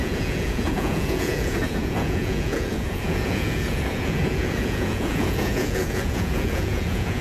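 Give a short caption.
Norfolk Southern coal train's cars rolling past with a steady rumble of wheels on rail and clickety-clack over the joints.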